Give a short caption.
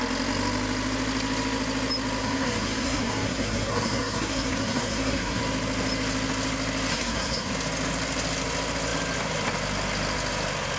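1992 Caterpillar D5H crawler dozer's diesel engine running steadily as the machine pushes dirt with its blade.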